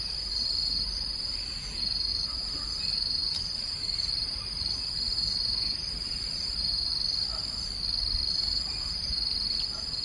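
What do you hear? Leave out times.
Steady, high-pitched, shrill chorus of insects trilling, with a slight even pulsing.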